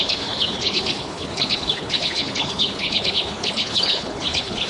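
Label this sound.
bird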